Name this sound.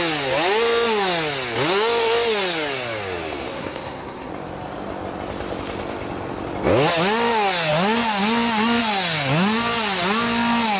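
chainsaw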